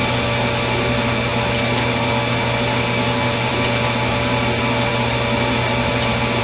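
Steady low electrical hum over a faint even hiss.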